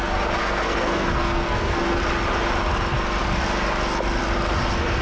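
Steady drone of an engine running, with a constant hum over a low rumble.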